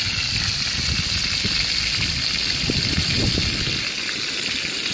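Whole spiny lobsters frying in oil in a pan over a wood fire: a steady sizzle, with an uneven low rumble underneath.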